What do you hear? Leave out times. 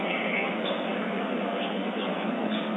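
Birds of the dawn chorus chirping: short, scattered high calls over a steady hiss.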